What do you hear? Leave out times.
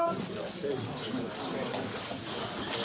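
Background voices.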